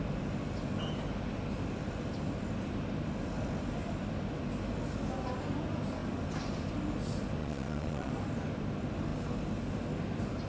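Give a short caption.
Boat engine running steadily: a constant low drone with a faint hiss over it.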